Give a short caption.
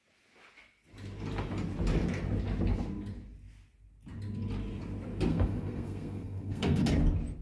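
Ayssa passenger lift running.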